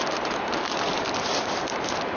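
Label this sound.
paper bag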